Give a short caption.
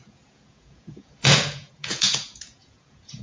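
Desoldering an amplifier board's TDA7379 IC: scattered light clicks and scraping of the soldering iron and tools on the board.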